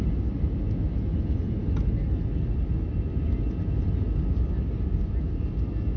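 Airliner cabin noise during the take-off roll: engines at take-off power with a loud, steady deep rumble and faint steady whining tones above it.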